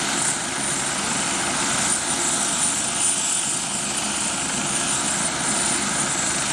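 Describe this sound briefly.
Twin-turbine Agusta A109 air-ambulance helicopter running on the ground with its rotors turning: a loud, steady rotor and engine roar under a high turbine whine.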